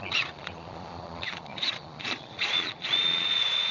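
Power drill boring into a steel pipe gate post: a few short bursts of drilling, then about three seconds in a steady, high-pitched squeal of the bit cutting through the metal.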